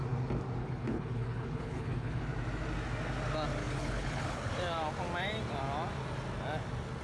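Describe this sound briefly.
Handling noises of a 2016 Toyota Vios as its bonnet is opened.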